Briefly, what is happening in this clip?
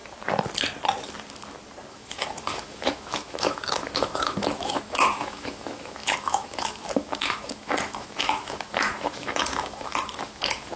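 Close-miked biting and chewing of pizza crust: crunchy bites and wet mouth clicks, many short crackles in an uneven run.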